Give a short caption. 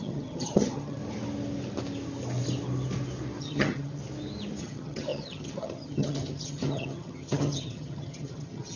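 Chickens clucking, low and on and off, with scattered sharp clicks and knocks.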